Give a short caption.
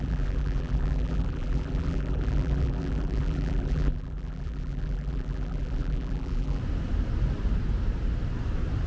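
Low, steady rumble of street traffic under an even hiss of rain.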